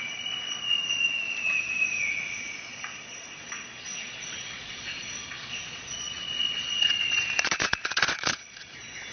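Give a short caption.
Clear plastic bag crinkling and rustling in bursts as it is handled and pulled away.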